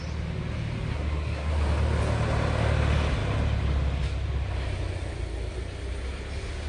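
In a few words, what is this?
vehicle engine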